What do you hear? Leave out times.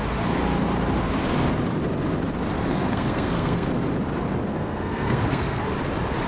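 Go-kart motor running at speed on a lap of an indoor track, its pitch rising and falling as the kart speeds up and slows, with a couple of brief dips in loudness, likely from slowing for corners.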